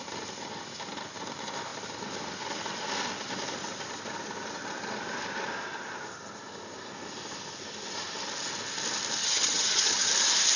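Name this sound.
firework fountain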